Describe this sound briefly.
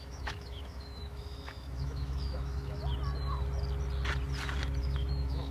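Small birds chirping and twittering continuously.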